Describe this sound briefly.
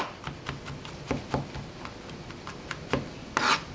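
Chef's knife chopping garlic on a plastic cutting board.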